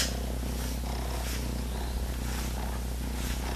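A kitten purring, held in the arms: a faint, low, steady purr that cuts off suddenly near the end.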